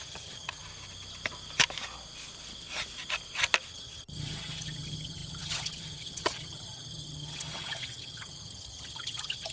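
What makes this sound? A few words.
water splashing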